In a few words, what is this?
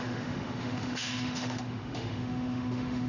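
hum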